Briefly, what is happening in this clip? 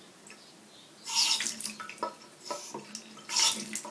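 Bathroom tap turned on and off in short spurts, water splashing into a ceramic washbasin.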